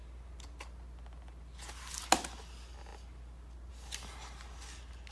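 Paper handling: the thin pages of a softcover planner book are turned and rustle softly, with a few light clicks. About two seconds in there is a brief rustle, followed at once by a sharp snap of the page or cover.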